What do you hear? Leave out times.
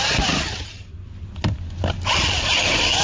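Power drill with a twist bit boring out stripped screw holes in plastic dash trim, widening them to take hole plugs. It runs in about three main bursts plus a short one, and the motor pitch rises and falls within each run.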